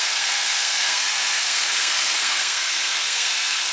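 Shark FlexStyle air styler with its curling barrel attachment blowing air to curl a section of hair: a steady, even rush of air.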